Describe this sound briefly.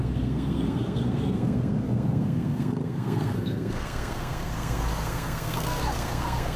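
Motorbike engines running as laden riders move along a street, a steady low engine hum over road noise.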